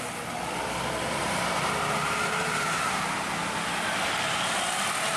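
Road traffic: engines of a tour bus, cars and motorcycles running and passing, a steady mix of engine and road noise.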